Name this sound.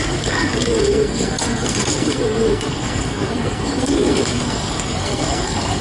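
pigeon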